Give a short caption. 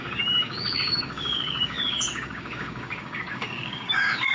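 Birds calling outdoors.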